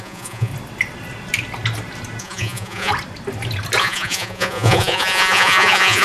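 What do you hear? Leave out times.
Kitchen tap running into a pan of raw chicken pieces in a stainless-steel sink, the water splashing as hands rub the chicken clean.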